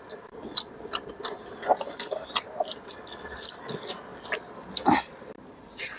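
Close-up chewing and wet mouth sounds of a person eating rice and chicken liver adobo by hand, with many small clicks and smacks and one louder short sound about five seconds in.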